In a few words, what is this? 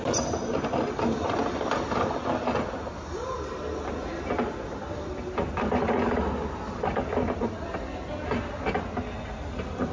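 grain mill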